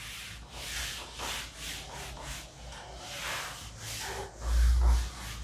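A duster wiping chalk off a blackboard: quick, hissing back-and-forth strokes, about two to three a second. A low rumble joins in near the end.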